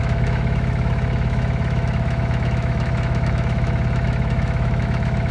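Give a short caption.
A small engine idling steadily, with an even hum and no change in speed.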